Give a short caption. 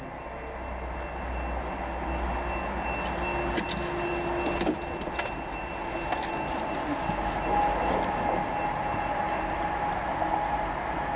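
Steady vehicle noise at an active railroad grade crossing, its gates coming down for an approaching train.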